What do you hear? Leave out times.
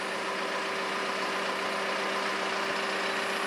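John Deere 310SL backhoe's diesel engine running steadily as its hydraulics extend the dipper arm outward.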